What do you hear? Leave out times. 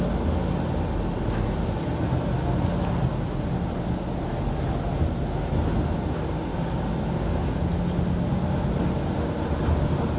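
City bus running, heard from inside the cabin: a steady engine and road drone whose pitch rises and falls as the bus speeds up and slows, with occasional brief rattles.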